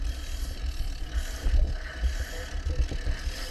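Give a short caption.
Firefighter's hand tool prying and knocking open the cut roof decking during vertical ventilation.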